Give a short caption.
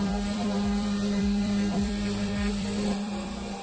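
Corded random orbital sander running steadily with a constant hum, its pad rubbing across the painted seat of a wooden stool and sanding the paint back.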